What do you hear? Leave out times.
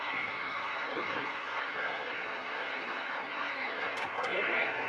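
A Galaxy CB radio's speaker carrying a busy channel while the operator listens: several voices overlapping one another, garbled and hard to make out.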